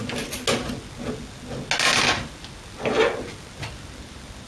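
Metal clinks and clanks of a milling vise being loosened and a machined aluminium block lifted out of it: a few light knocks, a sharp ringing clank about two seconds in, and a smaller one about a second later.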